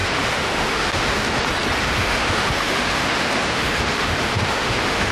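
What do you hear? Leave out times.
Steady rain falling: an even hiss with a few sharper drop ticks.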